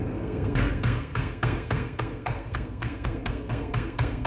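Metal meat tenderizer mallet pounding chicken strips flat through a plastic sheet on a plastic cutting board: quick, even blows about four a second, starting about a second in.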